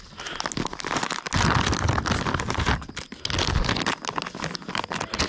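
Plastic packaging of soft-plastic jig trailers crinkling and rustling as it is handled and opened, in several spells of crackling.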